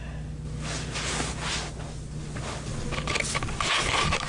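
A faint low hum, then about three seconds in a short cluster of knocks and rustles as things are handled and moved, loudest just before the end.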